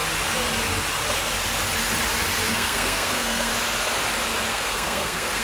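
Hornby OO gauge Class 47 model locomotive and its five coaches running on model track: a steady rushing whirr of the motor and wheels on the rails, with a faint low hum that comes and goes.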